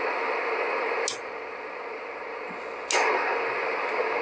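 Steady static hiss from the CB radio's receiver. It is cut by two sharp clicks as the linear amplifier's preamp is switched: after the first click the hiss drops noticeably, and after the second, about two seconds later, it comes back up to full level. The louder hiss is the preamp adding receive gain.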